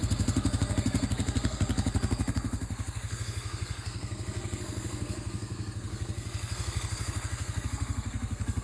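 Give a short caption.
A 1996 Honda FourTrax 300 ATV's air-cooled single-cylinder four-stroke engine idling steadily.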